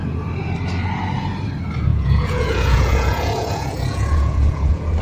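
Street traffic: a motor vehicle passes, its sound swelling to a peak about three seconds in and then fading, over a steady low rumble.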